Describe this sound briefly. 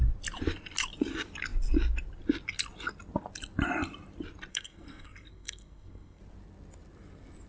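Close-miked chewing of juicy fresh fruit, watermelon dipped in yogurt among it, full of wet smacks and clicks.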